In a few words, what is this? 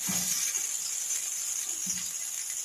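frying food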